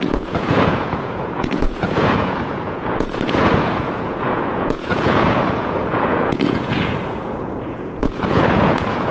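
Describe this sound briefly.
Piromax 'Ventus' 19-shot 30 mm firework battery (cake) firing.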